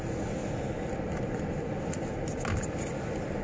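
Steady low rumble of a car idling, heard inside the cabin while stopped, with one short knock near the end.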